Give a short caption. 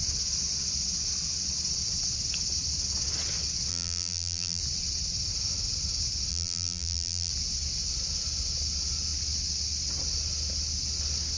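Steady high-pitched chorus of insects chirping outdoors, unbroken throughout, with a few faint soft knocks of handling close by.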